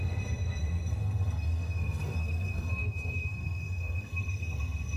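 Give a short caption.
Freight train rolling along the track with steady, high-pitched wheel squeal over a low rumble.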